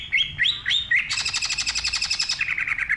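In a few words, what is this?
leafbird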